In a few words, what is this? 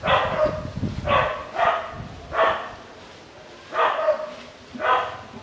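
animal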